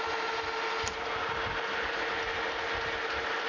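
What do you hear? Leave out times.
Metal lathe running under cut, a carbide insert turning down a step on the outside of a metal bushing ring: a steady machine drone with a hum.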